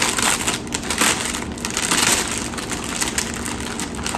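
Crinkling and crackling of plastic packaging being handled and opened.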